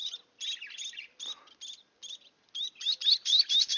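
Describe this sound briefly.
Fledgling finches at their nest giving begging calls: a rapid stream of short, high chirps, many with a rising note.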